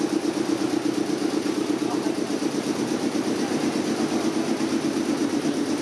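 Stopped Series 719 electric train humming at the platform, its onboard equipment running with a steady low hum that pulses quickly and evenly.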